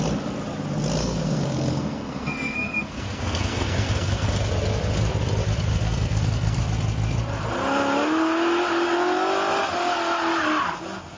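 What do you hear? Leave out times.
V8 muscle cars driving past one after another, engines running and revving.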